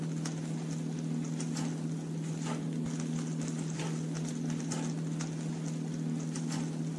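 Knife cutting raw chicken on a cutting board: irregular sharp taps over a steady low hum.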